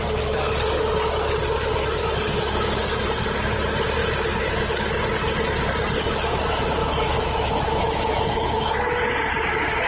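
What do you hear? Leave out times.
Tractor diesel engine running steadily, driving a PTO centrifugal water pump, with water gushing from the discharge pipe.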